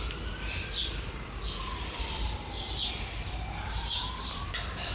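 A distant siren wailing, its pitch slowly rising and falling, with birds chirping about once a second.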